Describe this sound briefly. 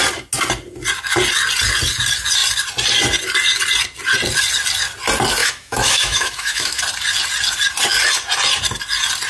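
Metal spoon stirring and scraping a mix of powdered cake glaze, sugar and cinnamon in a stainless steel saucepan. A few sharp clinks of the spoon against the pan come first.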